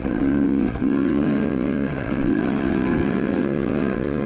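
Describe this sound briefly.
Dirt bike engine running under constantly changing throttle.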